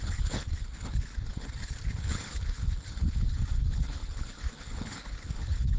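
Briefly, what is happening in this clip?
Weco Knisterteufel firework fountain with red blinkers burning.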